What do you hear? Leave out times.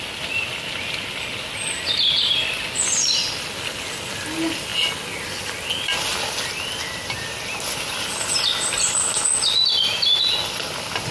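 Lamb ribs and meat frying in their own juices in a deep nonstick pan, sizzling steadily. Several times, louder scraping and clattering comes as the meat is turned with tongs.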